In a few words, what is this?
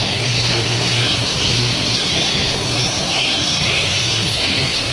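swiftlet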